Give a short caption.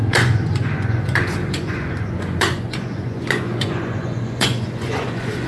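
About six sharp clicks or taps at irregular intervals.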